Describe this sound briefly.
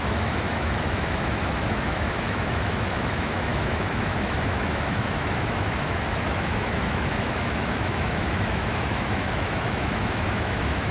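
Rocky creek rapids and a waterfall rushing steadily, an even wash of water noise.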